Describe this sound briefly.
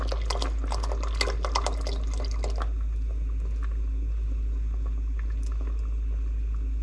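A pot of beans for rice and peas boiling on a gas stove, a steady bubbling.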